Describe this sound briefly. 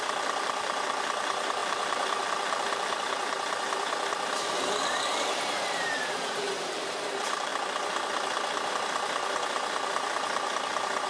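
A large coach's 13-litre straight-six turbodiesel idling steadily.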